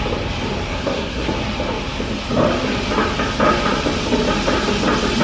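Walk-behind concrete floor grinder running across a garage floor, sanding the surface as preparation for an epoxy coating: a steady hissing whir that grows louder and rougher about halfway through.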